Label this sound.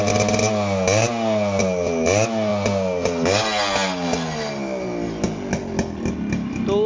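motorcycle engine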